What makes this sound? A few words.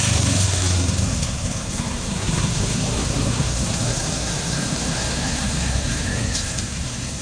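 road traffic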